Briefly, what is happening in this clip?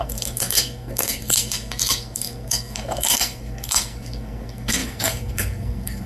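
Snow crab leg shells cracking and snapping as they are broken open by hand.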